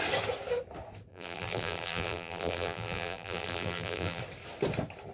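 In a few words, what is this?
rustling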